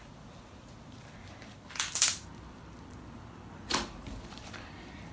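Stiff pink glue slime being stretched and pressed by hand, giving sharp clicks and pops of trapped air about two and four seconds in and a smaller one near the end.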